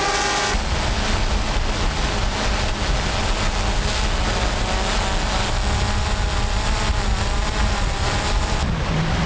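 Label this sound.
drone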